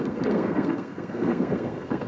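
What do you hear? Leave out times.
Sheep bleating.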